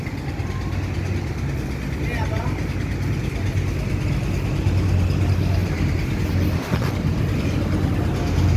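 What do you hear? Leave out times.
Strong wind buffeting the microphone: a low, uneven rumble that runs on without a break.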